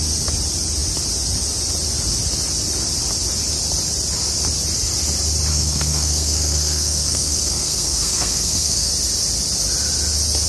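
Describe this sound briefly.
Steady, high chorus of cicadas shrilling from the trees, with soft footsteps on stone steps beneath it.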